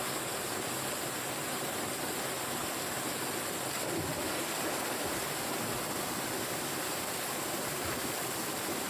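Small waterfall pouring steadily into a pool. About four seconds in, a splash as a swimmer dives into the water, then the rush of falling water goes on.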